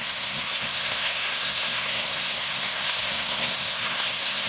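Steaks searing in hot oil in a cast iron skillet on a wood-fired cook stove: a steady, even sizzle.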